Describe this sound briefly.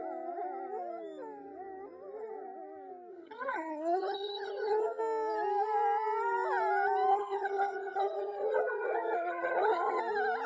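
A pack of grey wolves howling in chorus, joined by a person howling through cupped hands. It opens with one steady held howl.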